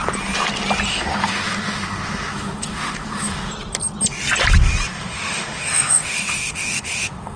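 Small birds calling over and over in short chirps, with a brief louder knock and rustle about halfway through.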